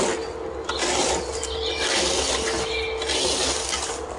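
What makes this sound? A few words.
scraping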